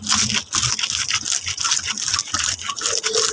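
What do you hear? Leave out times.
Food being worked by hand in the kitchen.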